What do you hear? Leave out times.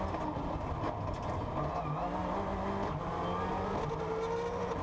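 Subaru rally car's engine heard from inside the cabin, driven hard: it revs up repeatedly through the gears and falls back between shifts and braking, with some tyre squeal.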